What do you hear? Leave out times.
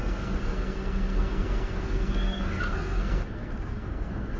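Garbage truck running with a loud low rumble and a steady hum.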